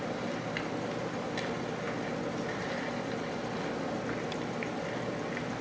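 Eggs frying sunny side up in a stainless steel skillet: a steady low sizzle with a few small scattered pops.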